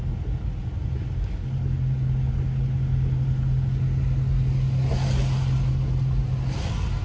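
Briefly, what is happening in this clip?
Car driving on a wet road in the rain.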